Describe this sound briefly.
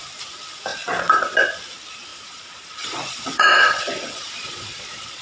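Clam meat sizzling as it hits a hot oiled pan of fried shallots and green chilli, stirred with a wooden spatula. Its strokes scrape the pan.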